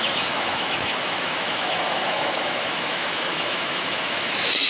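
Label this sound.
woodland ambience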